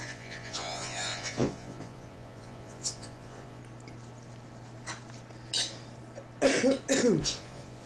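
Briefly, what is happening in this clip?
Metal fork clinking and scraping on a ceramic dinner plate.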